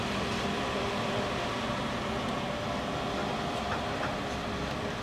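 Studio tour tram running steadily: a low engine hum and the rumble of its trailer cars rolling.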